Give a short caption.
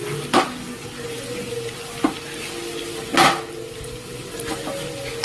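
Spice masala and par-boiled potatoes sizzling in hot oil in a pan, with a spatula stirring and knocking against the pan.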